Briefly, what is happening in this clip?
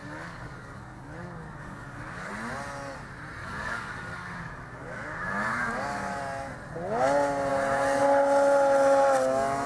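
Snowmobile engine revving hard in deep powder snow, the pitch climbing and falling with the throttle.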